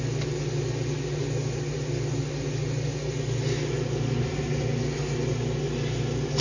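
A steady low hum, with one short noise near the end.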